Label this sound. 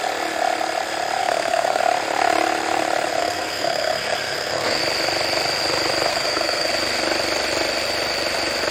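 reciprocating saw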